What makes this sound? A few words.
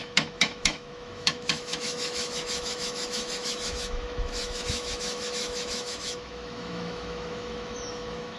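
hammer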